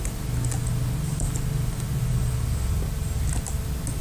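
A few scattered sharp clicks from computer keys, one about one and a half seconds in and a small cluster near the end, over a steady low hum.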